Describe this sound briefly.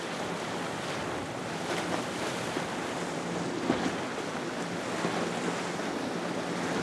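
Steady rush of wind and breaking surf, with wind buffeting the microphone.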